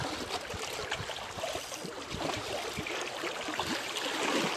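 Water splashing and sloshing in the shallows in short, irregular bursts, growing louder toward the end.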